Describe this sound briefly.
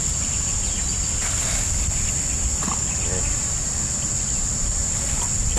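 Steady, high-pitched drone of insects over a low rumble.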